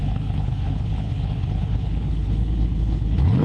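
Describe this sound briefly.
GM LS V8 with a VCM9 camshaft idling through its exhaust, with a noticeable lope that is not rough.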